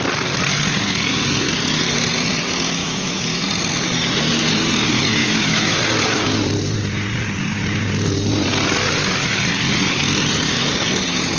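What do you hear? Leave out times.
Gas walk-behind lawn mower running steadily while being pushed through long grass.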